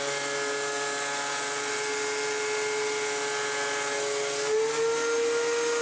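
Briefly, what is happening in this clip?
DeWalt DW735 thickness planer running, a steady motor and cutterhead whine over a hiss. The whine sits slightly lower while a board is planed for a full-surface calibration cut.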